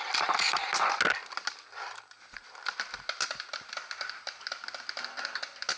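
Paintball fire: a quick run of loud, sharp cracks in the first second and a half, then many fainter pops and ticks of shots and balls striking through the rest.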